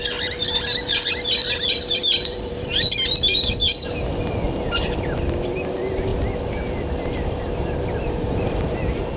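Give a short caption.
Brown-headed parrots calling.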